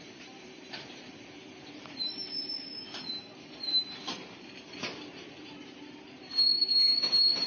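Freight train of covered goods wagons rolling past at close range: a steady rumble with occasional knocks from the wheels, and high-pitched wheel squeal that comes and goes, loudest for about a second near the end.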